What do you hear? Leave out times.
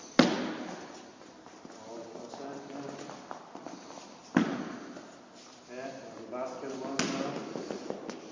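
Futsal ball impacts in a gymnasium hall.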